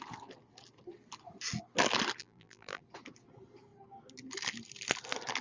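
Foil trading-card pack wrapper crinkling and tearing as it is opened by hand, with small clicks of cards being handled. There are two longer crinkling bursts, one about halfway through and one near the end.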